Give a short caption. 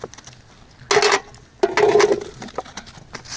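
Kitchenware being handled during food preparation: dishes and utensils clinking and knocking in scattered sharp taps, with two short bursts of rustling noise.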